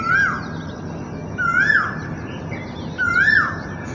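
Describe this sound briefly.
A bird calling, faint.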